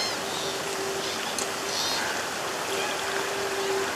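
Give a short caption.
A cat meowing.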